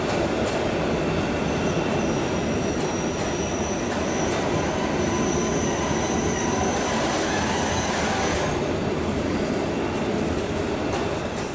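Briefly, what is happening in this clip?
Freight train hauled by an SBB Re 620 electric locomotive approaching, its rumble building steadily.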